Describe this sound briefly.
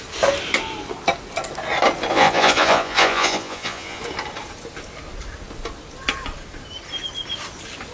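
Metal clinking and scraping as a lid is lifted off a blackened metal pot and a long metal ladle knocks about inside it, scooping boiled eggs out of the water.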